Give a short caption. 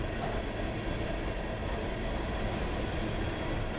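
Freight train cars rolling steadily past: a loud, continuous rumble of steel wheels on rail.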